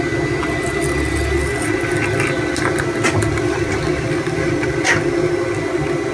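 Low, steady room hum with a few faint, short clicks, the sharpest about five seconds in; the thick syrup pouring into the bowl makes no clear sound of its own.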